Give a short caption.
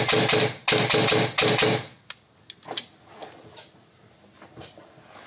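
VFC HK416 airsoft electric gun (AEG) gearbox cycling: a short run of quicker, quieter clicks.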